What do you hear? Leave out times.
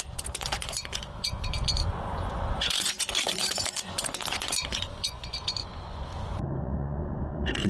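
Hard plastic toy goggles cracking and snapping apart under a car tyre, in several separate bursts of crackling, over the low rumble of the tyre rolling on coarse asphalt.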